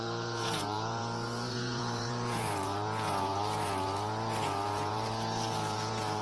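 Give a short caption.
Engine of a handheld brush cutter running hard while mowing grass. Its pitch sags and recovers over and over as the blade takes the load of the grass.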